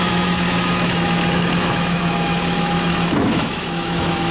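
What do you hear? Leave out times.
Rear-loader garbage truck's diesel engine idling steadily, with a few sharp clanks and knocks from the wheeled carts being handled at the rear cart tipper.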